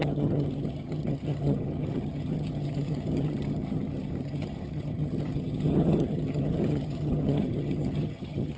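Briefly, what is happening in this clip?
Mountain bike riding fast over a sandy dirt trail, wind buffeting the camera microphone in a heavy low rumble, with rattles and knocks from the bike over the bumps.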